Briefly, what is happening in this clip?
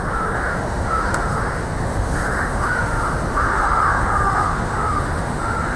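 Birds calling over and over in short rise-and-fall notes, often in quick runs of two to four, over a steady low rumble.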